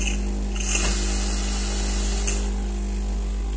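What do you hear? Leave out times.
De'Longhi espresso machine's vibratory pump buzzing steadily, with steam hissing, as water is flushed through to rinse citric acid descaler out of the system.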